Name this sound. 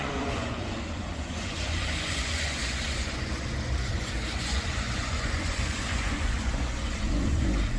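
car engine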